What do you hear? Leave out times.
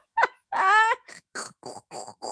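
Hearty laughter in a rapid run of short bursts.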